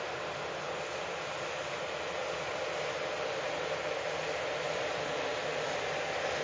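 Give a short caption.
Combine harvester running steadily as it cuts a cereal crop: a continuous mechanical drone with a steady hum, growing gradually louder as the machine comes closer.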